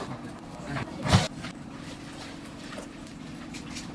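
A single short knock about one and a half seconds in as a takoyaki ball is set down on a ceramic serving plate, over a steady low hum.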